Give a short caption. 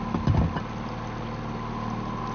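Boat's outboard motor running at a steady idle.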